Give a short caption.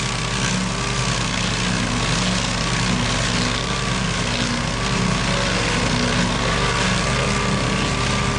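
Stump grinder's engine running steadily while its toothed cutting wheel grinds into a tree stump, throwing wood chips. The engine's pitch wavers a little as the wheel bites into the wood.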